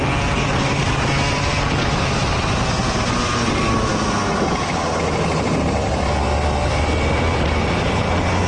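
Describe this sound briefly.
Racing kart engine heard from the driver's seat, its pitch rising and falling over and over as it revs up on the straights and drops back for the corners.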